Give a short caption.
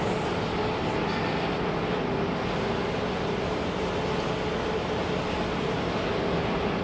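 Rotary drum sawdust dryer and its centrifugal blower running, a loud steady machine noise with a constant hum, as dried sawdust is blown out of the blower's outlet pipe.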